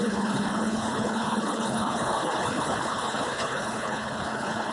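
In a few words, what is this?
car engine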